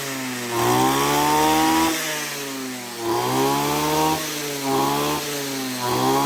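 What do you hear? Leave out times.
Kawasaki TJ27 brush cutter's 27cc two-stroke engine revved up and back down again and again.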